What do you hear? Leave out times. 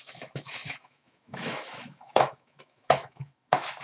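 Cardboard hockey card box being opened and its wrapped card packs handled: irregular bursts of rustling, scraping and crinkling, some short and sharp, others longer.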